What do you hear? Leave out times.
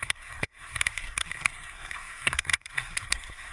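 Mountain bike clattering down a loose rocky trail: tyres hitting stones and the bike rattling with many sharp knocks over a steady low rumble.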